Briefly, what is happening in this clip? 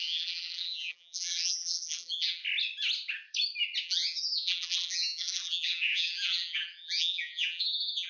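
Oriental magpie-robin singing loudly: short varied whistled and chattering phrases.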